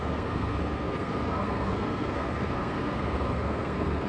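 Steady rumble and hiss heard from aboard a boat under way on the water, with a faint steady high whine running through it.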